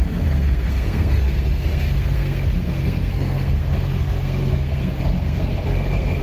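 Pickup truck engine running steadily at idle close by, a continuous low hum as the truck creeps along at walking pace.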